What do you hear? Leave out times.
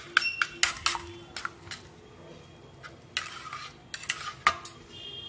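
Metal wire whisk clinking and scraping against a stainless-steel bowl while whisking yogurt, in quick irregular strokes.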